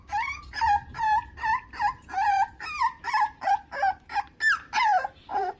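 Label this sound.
puppy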